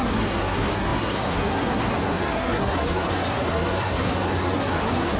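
Steady rushing of whitewater on the Gallatin River.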